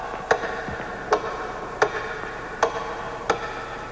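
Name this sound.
clock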